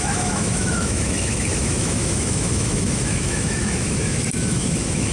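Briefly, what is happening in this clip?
Outdoor ambience.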